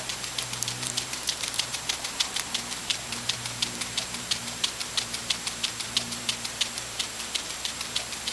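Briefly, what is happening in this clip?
Guinea pig chewing corn silk.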